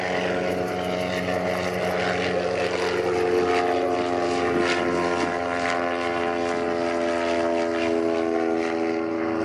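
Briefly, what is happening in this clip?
Single-engine propeller light aircraft, a Republic Seabee amphibian, flying past with its piston engine and propeller running steadily.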